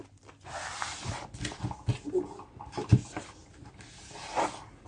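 Paper rustling and rubbing as hands press a book page down onto double-sided tape to seal a folded pocket page, with a soft knock about three seconds in.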